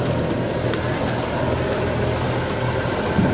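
Outboard motor of a Carolina Skiff running steadily underway, a steady low hum under an even rush of water and wind noise.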